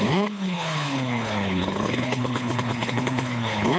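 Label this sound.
dirt bike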